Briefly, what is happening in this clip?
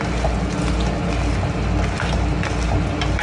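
Wooden spatula stirring whole shrimp in sauce in a frying pan, with scattered light clicks and taps, over a steady low mechanical hum.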